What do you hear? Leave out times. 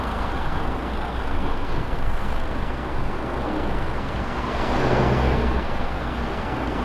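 Steady street and traffic noise with a low hum.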